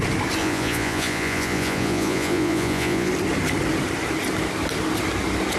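Blue glitter slime being pressed and poked with a finger, giving scattered faint sticky clicks over a steady room hum, with a single thump about a quarter second in.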